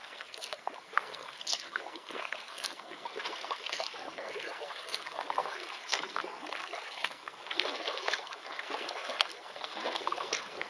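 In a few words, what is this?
kayak paddling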